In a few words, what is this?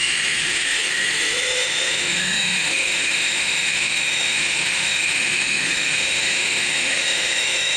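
toy helicopter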